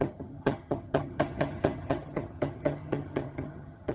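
A Barbie doll's plastic feet tapped step by step on a plastic dollhouse floor as mock footsteps: a steady run of light knocks, about four a second, stopping near the end.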